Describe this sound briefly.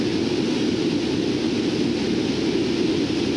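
Steady, loud drone of a Lockheed C-130T Hercules' four Allison T56 turboprop engines and propellers, heard inside the cargo hold. It has a strong low hum and a hissing upper layer.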